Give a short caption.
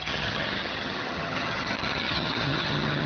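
Electric drive of a level-crossing barrier lifting the arms: a few clicks.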